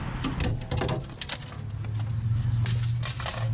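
Chrome BMW kidney grille being pulled out of the hood, its plastic retaining tabs clicking and snapping as it comes free, with one clip breaking. A steady low hum runs underneath.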